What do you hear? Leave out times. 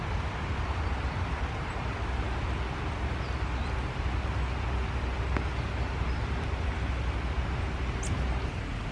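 Steady rain falling on leaves and the camera, an even hiss with a low rumble.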